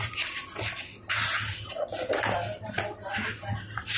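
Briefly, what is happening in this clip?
Paper pages of a large hardcover book being turned by hand, a few short rustling swishes.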